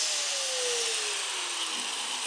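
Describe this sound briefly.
Cordless DeWalt angle grinder grinding a V-groove along a crack in a cast iron exhaust manifold, its motor whine dipping as the disc bites.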